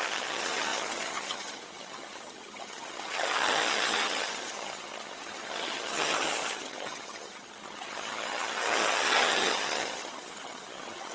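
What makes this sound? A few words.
waves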